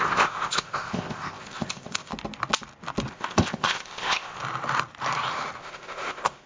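A kitchen knife sawing through the wall of a white disposable takeout bowl: scraping and crackling, with many sharp clicks and cracks as the container gives way.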